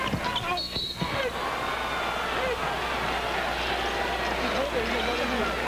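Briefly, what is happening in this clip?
Basketball arena game sound: a steady crowd din of many voices, with a ball dribbling on the hardwood court and sneakers squeaking.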